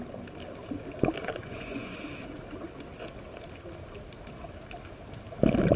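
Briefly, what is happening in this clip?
Underwater sound of a diver's scuba regulator.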